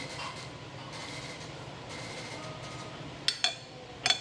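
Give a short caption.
A metal fork clinking and scraping against a glass plate.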